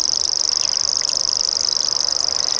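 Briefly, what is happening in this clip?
Common grasshopper warbler (Locustella naevia) reeling.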